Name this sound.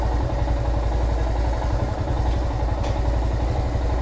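motorcycle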